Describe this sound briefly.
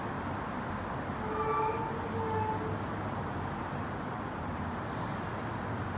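Steady rush of city traffic heard from high above the streets.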